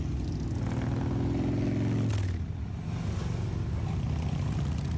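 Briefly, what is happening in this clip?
A procession of motorcycles, mostly large touring bikes and trikes, riding past at low speed one after another, their engines running loud and continuous, with the sound swelling and dipping as each bike goes by.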